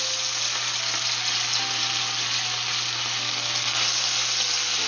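Marinated chicken pieces deep-frying in hot oil in a nonstick pan: a loud, steady sizzling hiss that starts suddenly as the first piece goes into the oil.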